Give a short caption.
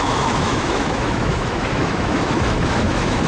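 Wind buffeting the microphone over waves washing against rock-jetty boulders.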